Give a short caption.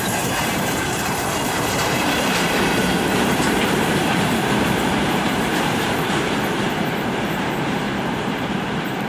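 Freight wagons rolling past on 1520 mm broad-gauge track: a steady rumble and clatter of the wagon wheels over the rails, with a faint thin squeal from the wheels.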